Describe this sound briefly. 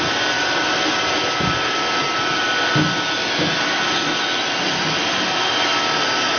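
iRobot Roomba robot vacuum running: a steady whir of its motor and brushes with a faint high whine, broken by a few brief knocks.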